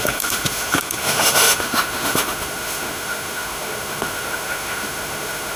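Boat engine running steadily. A few sharp knocks come in the first two seconds or so, and one more about four seconds in.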